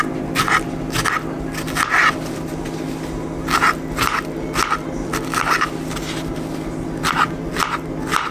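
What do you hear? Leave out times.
Kitchen knife slicing strawberries on a plastic cutting board: irregular sharp taps as the blade goes through the fruit and strikes the board, several in quick groups. A steady low hum runs underneath.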